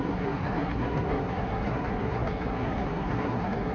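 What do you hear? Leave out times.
A steady mechanical hum with a faint low drone, even and unchanging throughout.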